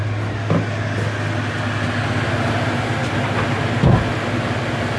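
Steady low room hum with a hiss of background noise, broken by a light knock just under a second in and a loud thump about four seconds in from the handheld phone being moved and handled.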